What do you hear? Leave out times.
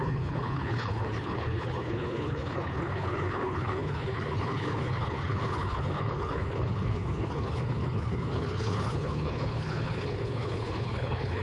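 A pack of speedway saloon cars lapping a dirt oval, their engines running loud and steady with no breaks.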